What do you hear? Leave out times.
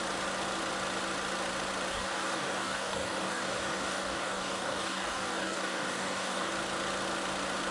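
2017 Honda Civic's 2.0-litre four-cylinder engine idling steadily under the open hood, just started after an oil change with fresh 0W-20 oil.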